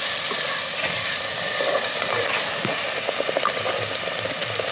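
Ground onion-and-spice masala paste sizzling in hot oil in a pot, with a splash of water just added, stirred with a wooden spatula. A steady sizzle runs throughout, with scattered small pops and ticks and one slightly louder click a little past halfway.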